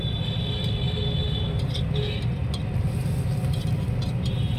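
Onion, tomato and capsicum frying in a large iron kadhai, with a metal spatula scraping and clicking against the pan now and then. A steady low rumble runs underneath.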